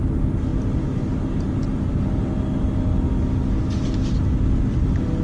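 Wind buffeting the open-water camera microphone: a steady low rumble, with a few faint ticks about three and a half seconds in.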